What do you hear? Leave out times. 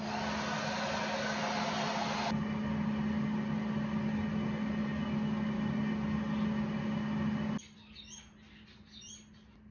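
Hair dryer running: a steady whir of air over a low motor hum.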